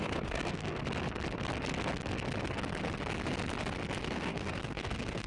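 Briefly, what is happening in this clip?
Loud steady wind rush on the microphone of a camera on a moving motorcycle.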